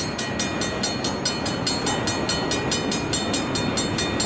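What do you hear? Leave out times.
Freight train of covered hopper cars rolling past: a steady rumble and clatter of steel wheels on the rails, with a fast, regular clicking.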